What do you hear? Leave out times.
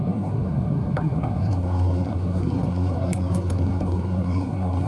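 Steady running noise of a Virgin Trains Class 390 Pendolino electric train at speed, heard from inside the passenger coach: a continuous low rumble and hum of wheels on rail, with scattered light ticks from the track.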